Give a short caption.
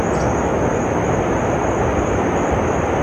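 Steady rush of falling water from a waterfall, with a continuous high insect drone above it.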